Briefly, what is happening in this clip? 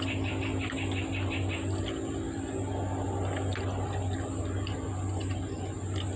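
Scattered light clicks and taps of a spoon and fingers on boiled balut eggs, cracking and peeling the shells, over a steady low hum.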